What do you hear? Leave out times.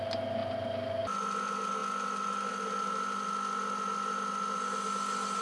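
Metal lathe running, turning a steel shaft on power carriage feed: a steady machine whine over a low gear hum.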